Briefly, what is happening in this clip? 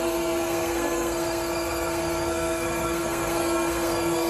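Electric air pump built into an auto-inflatable paddling pool running with a steady hum, blowing up the pool's walls.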